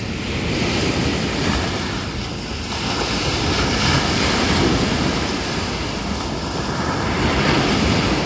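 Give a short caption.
Small sea waves breaking and washing up a sandy beach.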